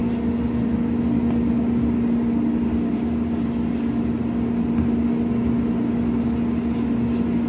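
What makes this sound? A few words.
hum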